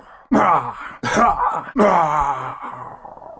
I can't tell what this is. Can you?
Sound effects > Human sounds and actions
voice grunts
Recording of myself making typical "arena shooter" grunting sounds, mildly processed, mono only.
groan, grunt, hurt, moan, ouch, ow, pain